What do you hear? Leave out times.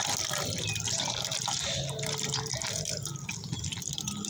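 Hands squeezing and swishing chopped bitter gourd in a metal basin of water, with water dripping and splashing back into the basin: the juice is being wrung out to take away the bitterness.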